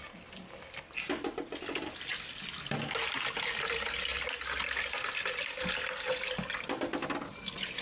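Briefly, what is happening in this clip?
Plastic blender jar being washed in a stainless steel sink: a bottle brush scrubbing inside the jar in quick repeated scraping strokes.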